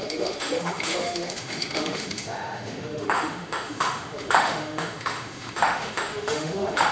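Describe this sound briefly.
Table tennis rally.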